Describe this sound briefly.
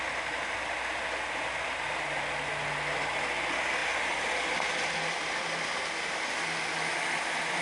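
Model trains running on layout track: a steady mechanical whir of locomotive motors, gears and wheels on the rails.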